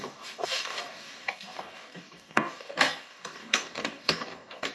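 A string of irregular sharp knocks and clicks, the loudest two about two and a half and three seconds in, among short bursts of rustling.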